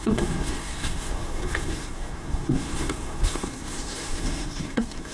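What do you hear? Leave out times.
Gloved hands mixing raw chicken leg pieces into thick, wet masala paste in a steel pot: irregular squelches and clicks of the paste and plastic gloves, with a steady high hiss behind.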